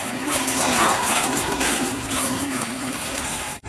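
Figure skate blades scraping on rink ice during a one-foot spin, faint over hollow rink background noise with distant voices. It cuts off suddenly near the end.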